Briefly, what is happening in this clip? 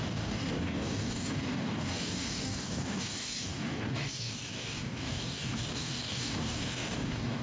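Norfolk Southern double-stack intermodal freight train rolling past close by: a steady rumble of steel wheels on rail, with high, thin wheel squeal over it and a few sharp knocks from the cars.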